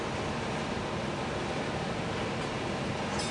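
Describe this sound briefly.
Steady roar of a coal-fired boiler furnace burning with its firedoor open.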